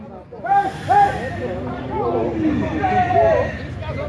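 Several voices calling out over each other in short, rising-and-falling shouts, with a brief hiss about a second in.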